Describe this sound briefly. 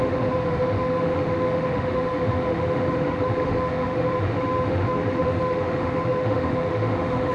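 Steady whirring hum of a running desktop computer's cooling fans, with a steady mid-pitched tone and a fainter one an octave above it, and a few faint clicks. The newly fitted graphics-card fans, set to 100%, are not spinning.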